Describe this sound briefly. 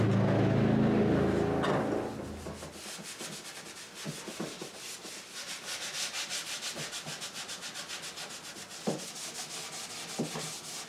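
A rag wet with degreaser and hot water scrubbing the wooden frame of a chair in quick rubbing strokes.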